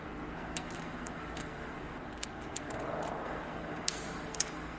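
Light metallic clicks and taps from a steel feeler gauge being worked against a straight edge laid across an engine block's main bearing saddles, checking main bore alignment. The clicks come irregularly, the sharpest about four seconds in and two more just after.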